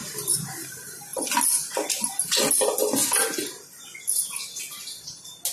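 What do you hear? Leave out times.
Mustard seeds crackling in hot oil in an aluminium pressure cooker: irregular sharp pops and ticks.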